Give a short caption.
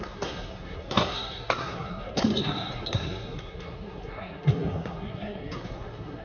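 Pickleball paddles striking a hard plastic ball: sharp pops at irregular intervals, some in quick rallies and some farther apart, echoing in a large gym hall, over a steady murmur of voices.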